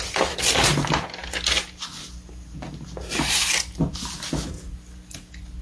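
Paper rustling and crinkling in several short bursts as book pages are turned, quieter toward the end.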